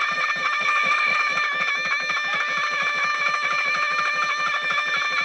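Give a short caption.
Temple hand bell rung rapidly and without pause during an arati, its ringing tones held steady.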